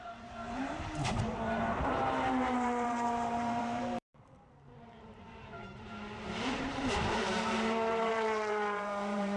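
Rally car engines at high revs: one climbs, shifts up once and then holds a high, steady note until a sudden cut about four seconds in. A second rally car then does the same, its note easing slightly near the end.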